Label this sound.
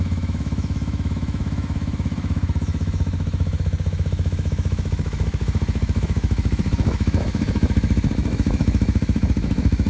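motorcycle engine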